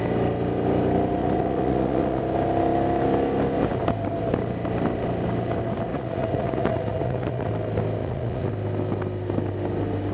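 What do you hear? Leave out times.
BMW R 1200 GS boxer-twin engine running as the motorcycle is ridden.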